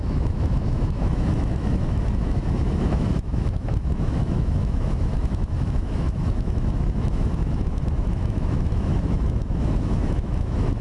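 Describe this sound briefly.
Steady low rumble of wind rushing over the microphone of a camera mounted on a hang glider in flight.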